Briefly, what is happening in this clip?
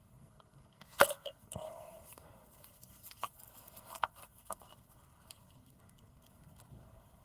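Ignition coils of a VW 1.8T engine being pulled up out of the spark plug wells by hand.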